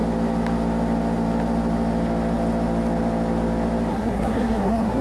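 Steady low electrical hum with a faint hiss, the background noise of the recording setup, with a faint click about two-thirds of a second in.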